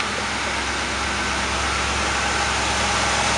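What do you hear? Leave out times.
1979 Pontiac Trans Am's 6.6-litre V8 idling steadily.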